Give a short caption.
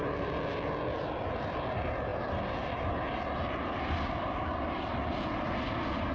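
F-35 Lightning II jet flying past.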